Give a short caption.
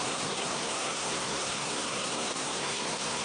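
Steady rain falling: an even, bright hiss with no breaks or changes.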